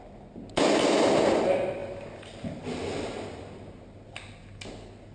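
A loud bang about half a second in, followed by about a second of rushing noise that dies away; a few sharp clicks come later.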